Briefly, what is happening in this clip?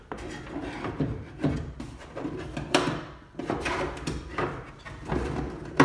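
Irregular clicks and knocks of a screwdriver and Phillips screws working on an exercise bike's plastic cover, with plastic tapping and scraping as the cover is handled.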